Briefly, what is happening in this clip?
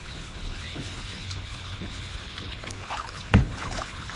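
Wind rumbling on the microphone while a fish is reeled in to a kayak.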